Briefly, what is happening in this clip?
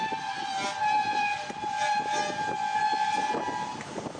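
Freight train of covered hopper cars rolling slowly past, its brakes squealing in several steady high tones over the clatter of wheels on the rails.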